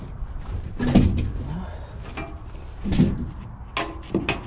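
A run of irregular sharp knocks and clunks, a few close together near the end, with brief low scraping or groaning sounds between them, as of parts being handled.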